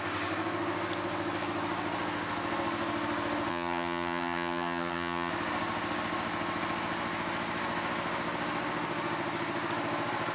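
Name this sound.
motorcycle engine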